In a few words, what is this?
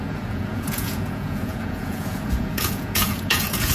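spatula stirring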